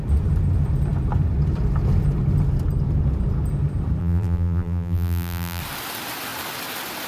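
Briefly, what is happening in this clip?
Low steady rumble of a vehicle driving, heard from inside the cab.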